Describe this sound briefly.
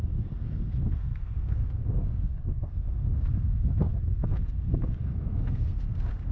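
Footsteps on a paved concrete path, with wind buffeting the microphone as a low rumble.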